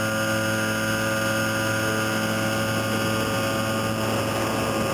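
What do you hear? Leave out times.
Nanolight trike's small engine and pusher propeller running at a steady cruise throttle in flight, holding an even pitch.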